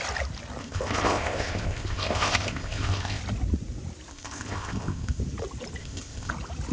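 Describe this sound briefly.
Water splashing and sloshing as people wade and work their hands in shallow floodwater around a nylon-mesh fish trap and bamboo stakes, over a steady rumble of wind on the microphone.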